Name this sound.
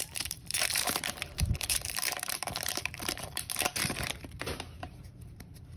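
foil wrapper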